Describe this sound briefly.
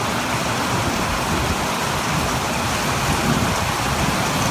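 Heavy rain falling steadily as a continuous even hiss.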